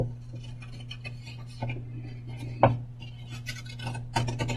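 Scissors snipping a decal sheet: a few faint, sharp snips with light paper rustle, the loudest about three seconds in and several quick ones near the end, over a steady low electrical hum.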